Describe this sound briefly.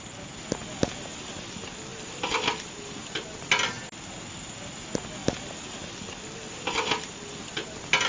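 Whole marinated koral fish (barramundi) sizzling on a wire grill over burning charcoal, with a steady hiss broken by sharp crackles and pops from the fire.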